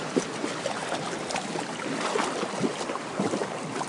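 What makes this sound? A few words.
water splashing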